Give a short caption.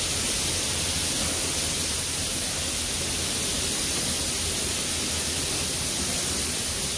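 Compressed air hissing steadily through a gravity-feed paint spray gun spraying base coat onto a car bumper. The hiss breaks off briefly a few times where the trigger is let go.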